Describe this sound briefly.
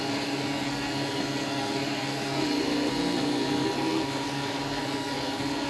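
Wanhao Duplicator 4 3D printer running, its stepper motors giving a steady whine of several tones.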